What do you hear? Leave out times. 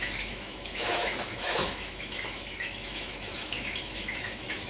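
Steady hiss of kitchen background with a few sharp clinks of kitchenware being handled.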